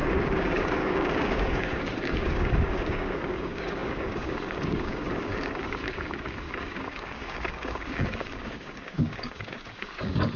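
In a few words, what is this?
electric scooter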